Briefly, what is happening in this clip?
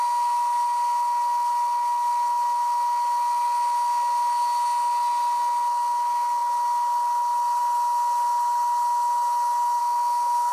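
Smithy CB-1220XL metal lathe running a power-feed cut, heard as a steady high-pitched whine with hiss.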